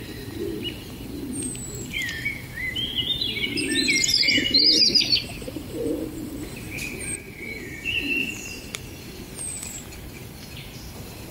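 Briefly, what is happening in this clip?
Several songbirds chirping and singing in short phrases.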